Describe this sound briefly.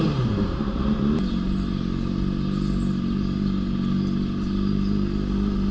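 Sport motorcycle engine running at low, steady revs while riding slowly in traffic.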